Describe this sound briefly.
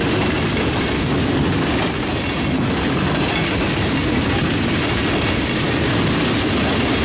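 Freight train of boxcars and covered hopper cars rolling past at a steady pace, its steel wheels clattering and rumbling on the rails.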